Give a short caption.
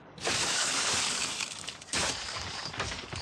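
A car's side window smashed in with a hand tool: glass shattering in several loud crashes.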